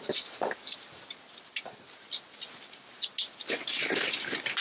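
Scattered light metallic clicks and taps as parts are handled and fitted onto a car gearbox's top, with a brief spell of scuffing about four seconds in.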